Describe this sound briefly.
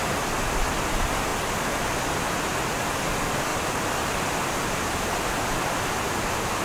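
Waterfall pouring into a pool: a steady, even rushing of falling water.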